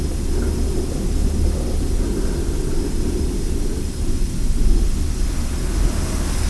Hotel a televizní vysílač Ještěd, Liberec, Česko - Ještěd
The sound of wind coming from the ventilation in the hotel room and the Ještěd transmitter.